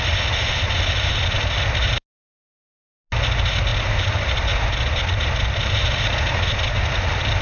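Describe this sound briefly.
Steady road and wind noise of a car driving at motorway speed, a deep rumble under a broad hiss.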